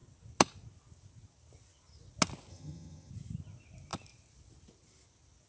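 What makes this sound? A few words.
pickaxe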